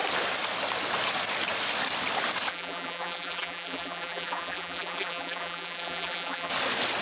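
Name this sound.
river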